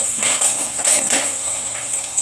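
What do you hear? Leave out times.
Sliced onions frying in oil in a non-stick pot while a spatula stirs them.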